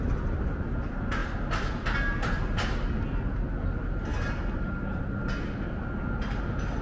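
Downtown street traffic rumbling steadily, with a faint steady high whine over it. A run of sharp metallic clicks and squeaks comes about one and a half to two and a half seconds in, with a few more single clicks later.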